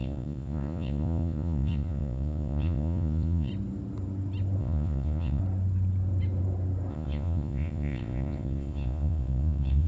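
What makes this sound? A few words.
chirping animal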